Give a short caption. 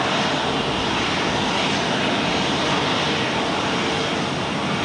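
Jet engines of an Airbus A350-1000 landing, heard as a steady rushing noise with faint steady whining tones.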